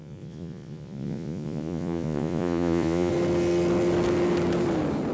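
Motorcycle engine pulling harder, its note rising, holding steady for about two seconds and dropping away near the end, over a rushing of wind on the microphone that builds with speed.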